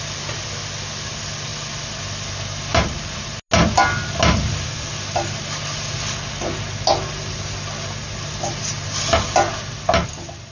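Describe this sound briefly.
A spatula stirring chopped spinach and amaranth greens in a stainless steel pot, with scattered knocks and scrapes against the pot.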